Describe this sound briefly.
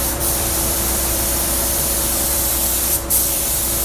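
Compressed-air gravity-feed spray gun hissing steadily as it sprays paint onto a car door.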